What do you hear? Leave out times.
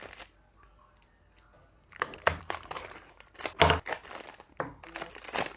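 Toy packaging being opened by hand: a cardboard box and clear plastic bags crinkling and tearing in two spells of handling, with a brief lull between and a couple of dull knocks.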